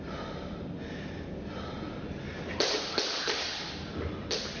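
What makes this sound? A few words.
thumps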